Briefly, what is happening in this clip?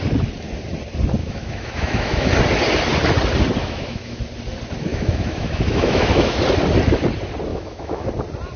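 Small sea waves washing onto a sandy beach.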